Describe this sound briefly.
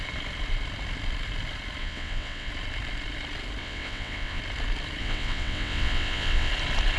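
Yamaha dirt bike engine running under way on a dirt road, its note rising and falling, over a heavy low rumble.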